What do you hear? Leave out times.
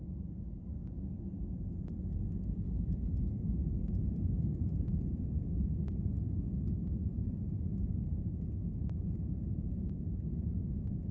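Airbus A320 heard from inside the cabin on its takeoff roll.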